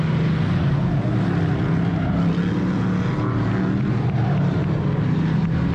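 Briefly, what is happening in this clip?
A pack of dirt-track Sportsman modified race cars running hard around the oval. Several engines overlap, their pitch rising and falling as they go through the corners and down the straights.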